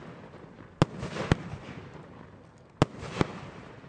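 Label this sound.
fireworks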